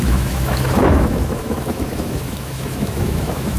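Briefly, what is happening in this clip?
Heavy rain pouring down onto a pool of water, hissing and splashing over a deep steady rumble.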